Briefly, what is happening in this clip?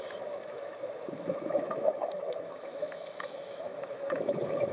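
Scuba diver breathing through a regulator underwater.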